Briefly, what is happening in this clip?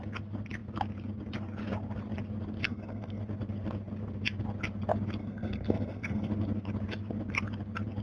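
Close-miked chewing and crunching of crispy fried fish (kriuk ketulang) with sambal, eaten by hand. Sharp crunchy clicks come at irregular intervals over a faint steady low hum.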